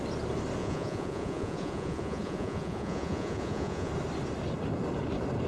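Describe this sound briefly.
Steady road and wind noise of a moving tour bus heard from its upper deck.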